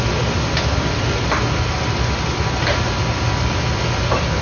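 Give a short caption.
Chicken and tomato sauce sizzling in a frying pan on a gas hob.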